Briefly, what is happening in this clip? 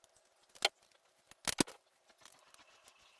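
Light metallic clicks and jingles from bicycle spokes and brass nipples handled against a Mavic 517 rim, as nipples are threaded onto the spoke ends while a wheel is laced. The clicks come singly and in small clusters at irregular intervals.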